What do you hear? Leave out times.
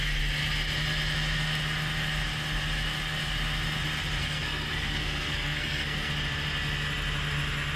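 Snowmobile engine running as the sled travels over snow.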